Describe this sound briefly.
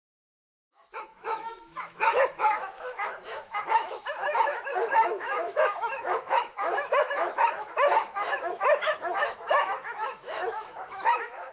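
Many dogs barking and yapping over one another in a dense, continuous chorus.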